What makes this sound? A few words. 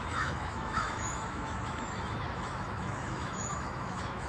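bird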